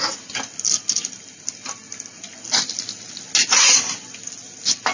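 Metal spatula scraping roasted dal (lentils) out of a pan into a bowl: a series of short scrapes and scratches, the loudest about two-thirds of the way in. The dal has been dry-fried until reddish and fragrant.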